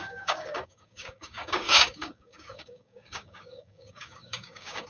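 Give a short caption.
Clicks and knocks of a wooden sliding door and wire mesh on a bird aviary as small birds are let in, with scattered farm-animal calls in the background.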